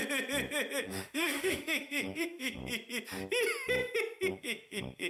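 Laughter: several voices in quick, rising-and-falling 'ha-ha' bursts, over a steady low beat.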